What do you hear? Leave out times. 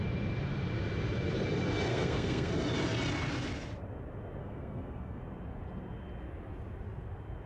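GE90 turbofans of a Boeing 777 freighter taxiing at low thrust: a steady jet rumble with a thin fan whine.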